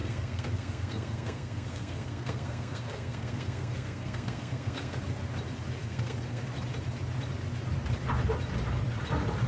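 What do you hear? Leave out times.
Steady mechanical hum of motorized model quarry machinery: the RC wheel loader and the trommel screen with its conveyor belt.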